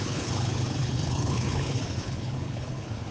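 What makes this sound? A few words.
traffic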